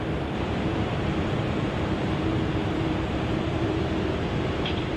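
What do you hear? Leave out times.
Jet airliner engines running steadily at low power.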